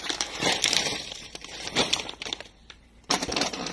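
Plastic snack packets crinkling and rustling as they are handled and lifted out of a packed box, in irregular bursts with a short lull a little before the end.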